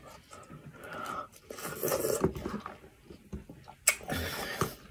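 Watermelon being chewed with the mouth close to the microphone, with a sharp click of a metal fork against a plastic container about four seconds in.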